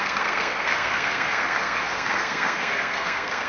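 An audience applauding steadily, many people clapping together.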